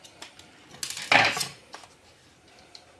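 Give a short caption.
Hands handling a plastic remote-control toy mouse and its controller on a tabletop while fitting AA batteries: scattered plastic clicks, taps and small rattles.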